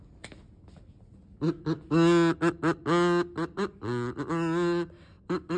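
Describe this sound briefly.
Metal kazoo played as a tune, a string of buzzy hummed notes stepping up and down.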